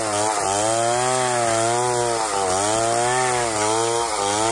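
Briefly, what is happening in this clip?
Two-stroke petrol chainsaw ripping a log lengthwise along the grain.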